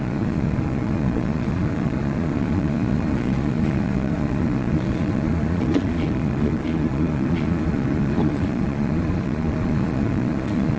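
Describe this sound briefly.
Commercial gas wok burner running with a steady low roar, mixed with running water and kitchen extraction noise.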